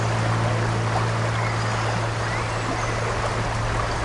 Gateshead District, UK - BlackhallMill Bridge DerwentReduxFrankKojayProject 010517 1615
Frank Kojay's "The Derwent Vale" is a hand written book and collage work bequested to Gateshead Library Archive with explicit instructions that it never be reprinted - to see the book you have to visit the archive.
This project takes inspiration from the places described and illustrated in the book and seeks to map these out using the following methods: revisiting and making audio field recordings, photographs and images using eye tracking technology at these locations along the River Derwent.
(Project by Ben Freeth and Gateshead Arts Development Team).
Sennheiser 416 shotgun mic and rycote wind shield + H4n recorder